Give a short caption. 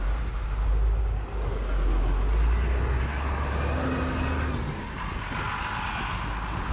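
Street traffic and road noise heard from a moving bicycle.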